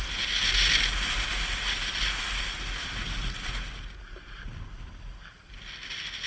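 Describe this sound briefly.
Wind rushing over the microphone of a moving motorcycle, with the low buffeting that riding at speed gives.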